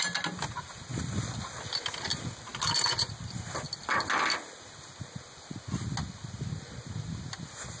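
A few short mechanical clicks and rattles from handling a Remington 700 bolt-action rifle as the shooter settles in behind it, the loudest about four seconds in. A low rumble runs underneath.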